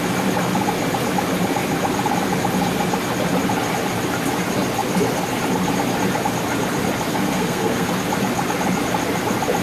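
Aquarium air bubbler and tank equipment running: a steady bubbling and hum with an even, faint pulsing.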